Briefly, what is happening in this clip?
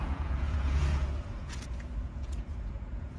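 Road traffic passing by, heard through an open car window over a steady low rumble.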